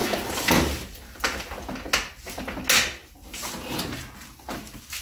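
Handling noises while the cut-off saw's power cord is being plugged back in: scattered knocks and rustles, with one sharp click about three seconds in. The saw's motor is not running.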